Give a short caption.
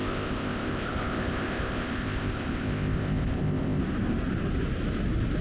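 Pacific surf washing steadily on the beach, with wind buffeting the microphone in a choppy low rumble.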